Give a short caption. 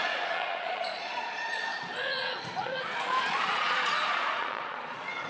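Volleyball rally in a school gym: the ball being struck, over steady crowd noise and shouts.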